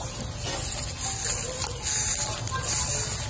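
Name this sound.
dog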